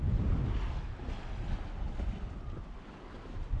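Gusty wind buffeting the microphone in uneven rumbles, over the wash of sea water against a rocky limestone shore.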